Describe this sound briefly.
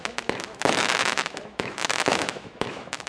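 Fireworks battery firing shot after shot.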